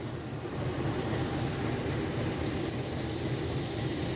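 Diesel-electric locomotive idling with a steady low rumble.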